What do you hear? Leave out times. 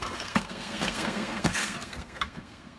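Cardboard sneaker box being handled and opened, with irregular rustling and light knocks as a sneaker is lifted out.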